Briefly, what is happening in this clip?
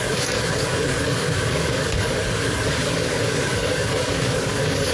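Shrimp and chopped vegetables frying in a pan, with a frozen block of tomato sauce melting on top, over a steady low rumble; a couple of sharp pops stand out.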